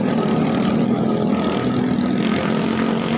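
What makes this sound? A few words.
engine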